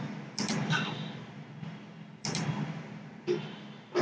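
A handful of faint computer mouse clicks, some in quick pairs.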